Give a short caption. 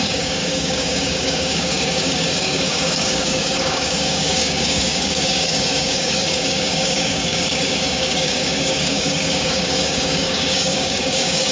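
Kitchen sink faucet running steadily, hot water pouring over hair and splashing into a stainless steel sink as the hair is rinsed.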